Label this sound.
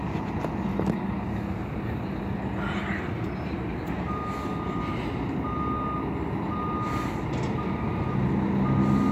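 reversing alarm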